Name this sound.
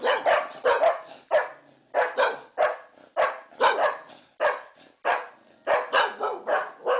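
dog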